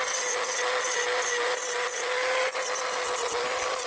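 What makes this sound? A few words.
die grinder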